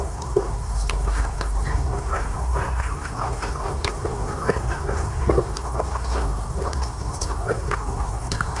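A person chewing crisp raw vegetables close to the microphone: faint, irregular crunches and small wet mouth clicks.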